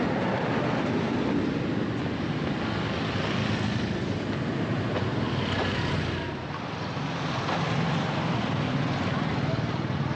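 Street traffic noise: passing vehicles and engines making a steady rush of sound, dipping briefly about seven seconds in.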